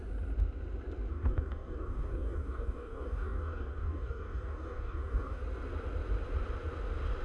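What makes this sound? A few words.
street luge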